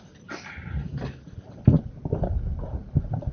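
Irregular knocks and bumps of something being handled at a podium with a microphone, the sharpest about one and a half seconds in.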